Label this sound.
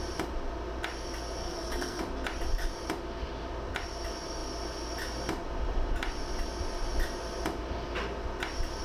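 laser welder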